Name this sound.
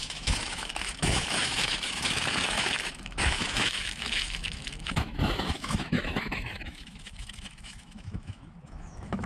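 aluminium foil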